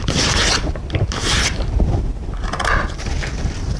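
A knife's blunt back edge drawn along the back of an aspidistra leaf to make it drape: a couple of short dry scrapes, then one sharp click near the end of the third second.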